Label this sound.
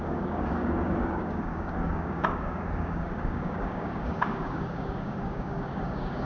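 turkey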